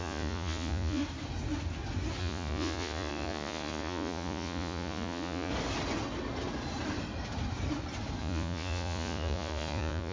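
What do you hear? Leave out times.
Diesel freight locomotive's air horn sounding two blasts as the train approaches: a short one.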